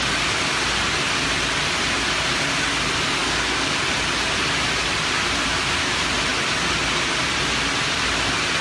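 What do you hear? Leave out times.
Steady rushing roar of industrial plant machinery and moving air.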